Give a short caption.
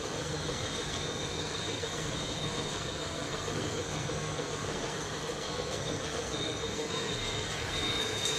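Commercial hot-air popcorn machine running: a steady hum of motors and blower with rushing air.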